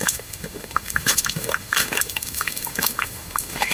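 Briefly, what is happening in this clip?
Water squirted from a plastic squeeze bottle onto the coco-fibre substrate and webbing, heard as faint, irregular small clicks and crackles.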